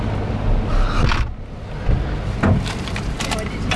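Inside a vehicle cabin with the engine idling as a steady low rumble. A sharp knock comes about a second in, then scattered clicks and knocks of handling and movement in the seats.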